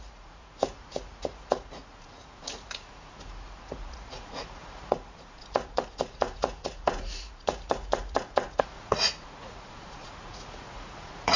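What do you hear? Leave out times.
Kitchen knife chopping cucumber on a plastic cutting board.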